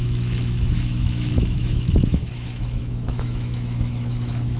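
A steady low electrical hum with overtones, the audio fault of a misbehaving GoPro, with a few knocks about two seconds in from the fishing rod and kayak being handled.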